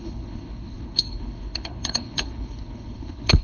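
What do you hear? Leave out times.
Irregular metal clicks and clinks of a wrench working a double-nutted stud out of a turbocharger turbine housing clamped in a vise.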